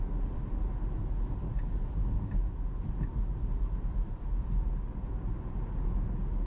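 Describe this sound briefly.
Road and tyre noise heard inside the cabin of a Tesla electric car cruising at about 40 to 46 mph: a steady low rumble with a faint steady tone above it.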